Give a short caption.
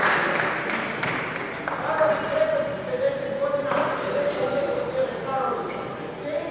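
Applause echoing in a large sports hall, coming in three long rounds that start suddenly, with a man's voice announcing between them.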